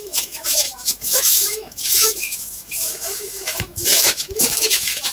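A quick run of paper rustles and rubs as torn scrap paper is pressed flat and a glue stick is rubbed over it, with short swishes; the loudest is about four seconds in.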